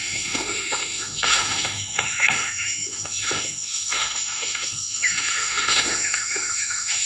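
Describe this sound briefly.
Outdoor ambience.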